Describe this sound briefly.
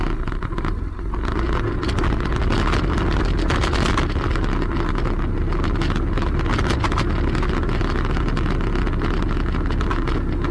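ATV engine running steadily on the move over a rough dirt trail, with frequent clicks and knocks from the ride.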